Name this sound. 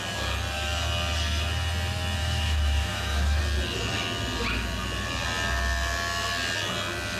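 hair clippers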